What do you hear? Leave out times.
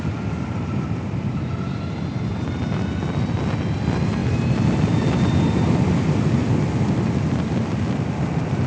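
Zero SR/F electric motorcycle on the move: a faint electric motor whine that glides down and up in pitch with road speed, over a steady rumble of tyres and wind.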